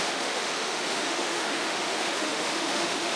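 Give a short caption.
Several Lego trains running at once on plastic track: the wheels and motors make a steady rushing rattle with no breaks.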